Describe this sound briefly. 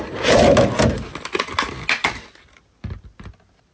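Stiff clear plastic blister packaging crinkling and cracking as it is pried apart and pulled off a toy monster truck.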